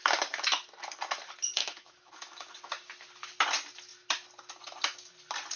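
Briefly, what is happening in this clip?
One-handed bar clamps being slid along their steel bars and squeezed tight around an MDF box: a long run of quick clicks, rattles and clatters from the triggers, jaws and bars against the board.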